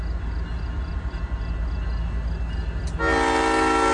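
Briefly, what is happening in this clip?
Diesel locomotives of a light-engine move rumbling past, led by CSX 1776, a GE ES44AH, sounding its multi-chime air horn in two long blasts.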